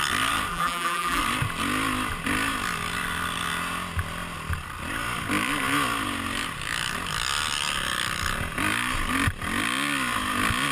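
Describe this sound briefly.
Dirt bike engine revving up and easing off over and over as the bike is ridden hard around a sand track, heard from a camera mounted on the bike, with a steady rush of wind noise over it.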